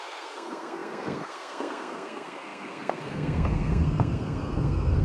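Strong sea wind blowing across the microphone: a steady noise, with heavier low buffeting gusts in the second half.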